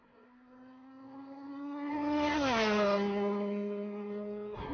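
A car passing by: its engine tone grows steadily louder for about three seconds, drops in pitch as it goes past, then fades away.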